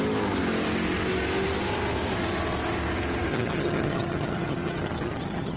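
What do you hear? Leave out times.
Drag-race car engines at a drag strip.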